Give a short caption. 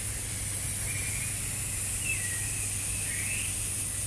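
Steady high hiss of steam venting from a pressure cooker on the stove, with a few short bird chirps through it.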